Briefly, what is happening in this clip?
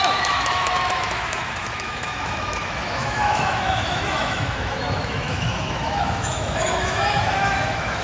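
A basketball bouncing on a hardwood court in a large gym, under a steady hubbub of background voices from players and spectators.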